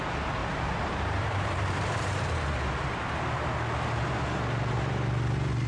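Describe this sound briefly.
Busy road traffic passing close by: cars and an articulated city bus, with tyre rush and engine hum.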